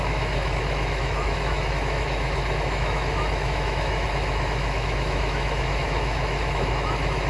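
JR Kyushu KiHa 220 diesel railcar idling at the platform: a steady diesel engine drone.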